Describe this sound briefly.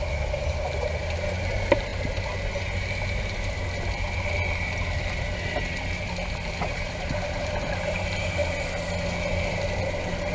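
Underwater ambience picked up through a waterproof camera housing: a steady low drone that slowly grows louder.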